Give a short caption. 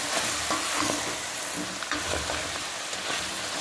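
Cubed squash and ground pork sizzling in hot oil in a stainless steel pot while being stirred with a spoon. The steady sizzle is broken by irregular clinks and scrapes of the spoon against the pot.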